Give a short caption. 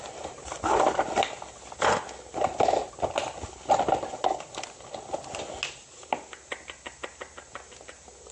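Makeup products and packaging being handled and taken out of a makeup case.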